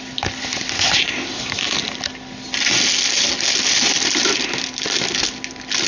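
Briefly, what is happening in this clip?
Clear plastic bags around vacuum cleaner parts crinkling as they are handled in a cardboard box.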